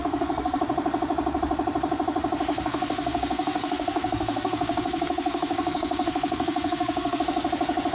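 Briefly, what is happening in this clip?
Air compressor running with a steady, fast-pulsing hum, feeding a cup-type spray gun whose compressed air hisses as the wood finish is sprayed.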